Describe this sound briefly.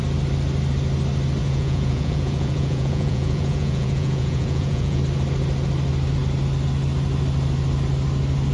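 Helicopter in flight, heard from inside the cabin: the engine and rotor make a loud, steady drone with a deep hum.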